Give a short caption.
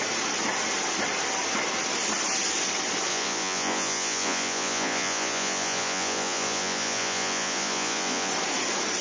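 Glass-lid hole-drilling machine running: a steady rushing hiss like spraying water, with a faint steady hum under it.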